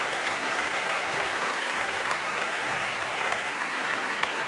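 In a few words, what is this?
applause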